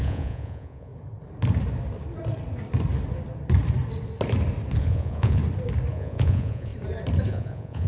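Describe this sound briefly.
Basketballs bouncing on a hardwood gym floor with players' footsteps, short high shoe squeaks and players' shouts, all echoing in a large gym.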